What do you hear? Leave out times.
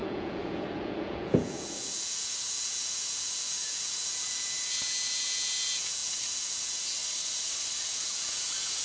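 A welder's steady hum as it drives heavy current through 2.5 mm² twin-and-earth cable.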